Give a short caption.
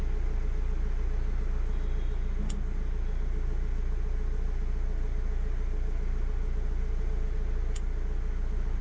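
Hyundai i20 engine idling steadily, heard from inside the cabin, running cold just after starting.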